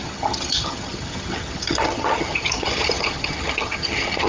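A person chewing food, with soft scattered mouth clicks and one sharper click just under a second in.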